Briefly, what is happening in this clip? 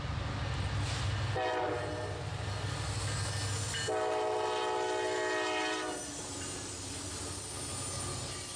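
A train passing close by.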